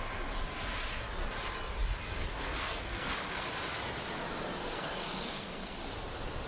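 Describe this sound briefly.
Boeing 757-200 jet airliner passing low overhead on final approach, its engines a rushing noise with a high whine that slides slightly down in pitch as it goes by.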